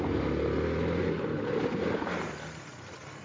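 Hero Xpulse 200 4V's single-cylinder engine running steadily on a wet dirt trail, with a rushing noise over it. The sound drops noticeably about two and a half seconds in.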